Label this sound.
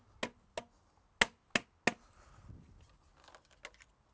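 mallet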